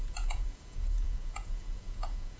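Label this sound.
stylus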